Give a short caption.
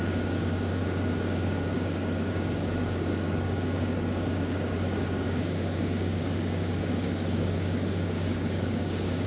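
Water-well drilling rig's Cat 3406 diesel engine and air compressor running steadily at high speed, blowing air down the hole to clear cuttings out of the well.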